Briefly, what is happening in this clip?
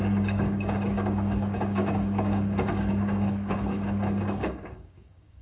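Midea front-loading washing machine tumbling a wash load: a steady motor hum under the soft knocks and swishes of clothes falling in the drum.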